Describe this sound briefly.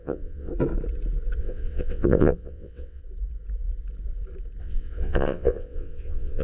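Muffled underwater sound picked up by a camera: a steady low rumble with irregular muffled bursts and sharp clicks.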